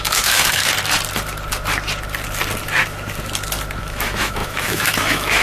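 Clear plastic cover film on a diamond painting canvas crinkling as hands press and smooth the canvas flat: an irregular run of light crackles.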